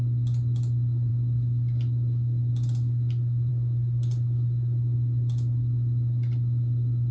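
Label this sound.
computer clicks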